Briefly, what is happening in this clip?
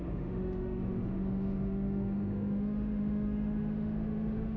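VW Golf 7.5 GTI TCR's turbocharged four-cylinder engine pulling hard under full acceleration.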